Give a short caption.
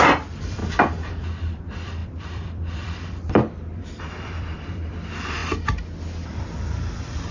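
Hands handling wooden boards: fingers rubbing along a sawn pine edge.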